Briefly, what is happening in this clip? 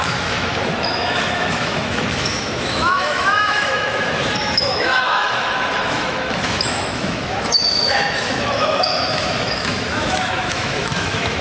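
Basketball game sounds in a gym: the ball bouncing on a hardwood court, with many short, high squeaks from sneakers on the floor and players calling out to each other, all with the echo of a large hall.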